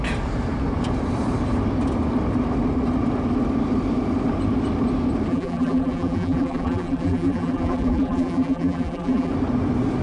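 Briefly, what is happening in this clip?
Vehicle engine and road noise heard from inside the cab while driving: a steady low drone, with a few short clicks along the way.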